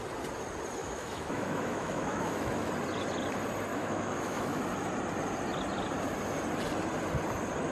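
Steady rushing outdoor noise, a little louder from about one and a half seconds in, with a thin, high insect buzz running above it and a couple of faint knocks near the end.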